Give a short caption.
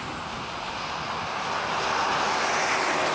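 Motorway traffic passing close by.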